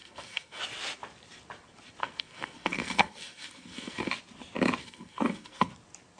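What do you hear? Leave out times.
Siberian huskies gnawing on antler chews: teeth scraping and clicking irregularly against the hard antler, with sharp knocks now and then.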